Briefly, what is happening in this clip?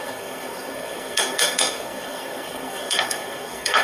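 Metal tongs clinking against drinking glasses.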